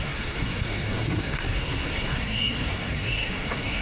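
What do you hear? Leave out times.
Rural outdoor ambience: insects buzzing steadily in even, high-pitched pulses, a few short chirps, and a low rumble underneath.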